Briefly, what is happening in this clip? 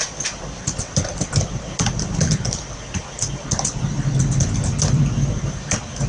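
Typing on a computer keyboard: irregular keystroke clicks as a line of code is entered.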